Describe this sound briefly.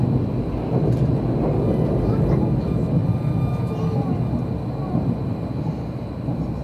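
Odakyu limited express train running at speed, heard from inside the passenger cabin.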